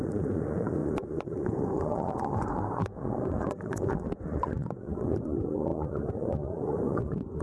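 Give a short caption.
Shallow river riffle rushing over a pebble bed, heard first above the water as a steady hiss.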